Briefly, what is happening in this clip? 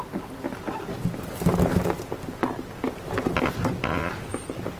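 Guinea pigs rustling through hay and wood-shaving bedding as they feed: a continuous patter of small crackles and rustles, with a few louder crunches scattered through.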